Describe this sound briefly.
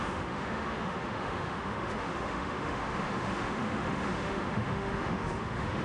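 Steady road and engine noise of a car driving along a city road, heard from the moving car.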